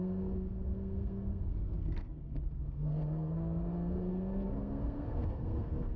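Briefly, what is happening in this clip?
Porsche engine driven hard.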